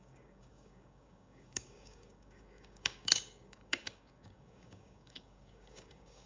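Hard plastic clicks of Lego pieces snapping together as a minifigure is pressed onto the studs of a plate: a single click about two seconds in, a quick run of sharper, louder clicks around three seconds, two more just after, then a few faint taps near the end.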